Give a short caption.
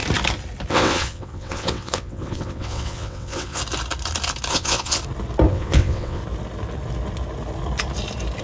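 Plastic Jjapaghetti instant-noodle packet crinkling and tearing as the noodle block goes into the pot.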